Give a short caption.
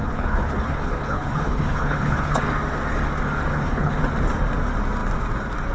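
Steady road noise inside a moving car's cabin: low engine hum and tyres running on a wet road.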